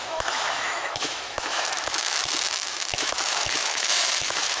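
Fireworks going off: about a dozen sharp cracks and pops at irregular intervals over a steady hiss.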